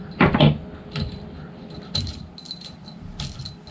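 Small metallic clicks and clinks from hands working a metal crimp, shooting line and pliers on a wooden table, with a louder handling noise about half a second in.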